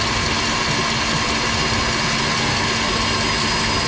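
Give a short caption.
KitchenAid stand mixer running at speed, its wire whisk beating a foamy white mixture in the stainless steel bowl: a steady motor whine over the whir of the whisk.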